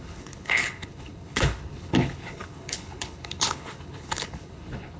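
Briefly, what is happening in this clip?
Baseball trading cards being handled and sorted by hand, with a plastic pack wrapper rustling: scattered short, sharp clicks and taps of cards against each other and the table.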